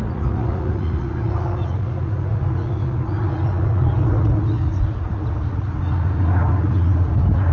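Steady low mechanical hum that slowly grows louder.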